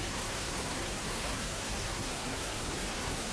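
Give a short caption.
Steady pink noise: soft static like a radio not tuned to a station, even and unchanging.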